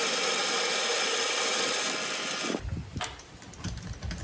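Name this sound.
lathe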